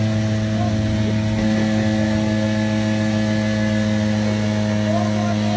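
Scooter engine held at steady high revs, a constant buzzing pitch, while the scooter is held in place and its rear wheel spins in the dirt. The sound cuts off suddenly near the end.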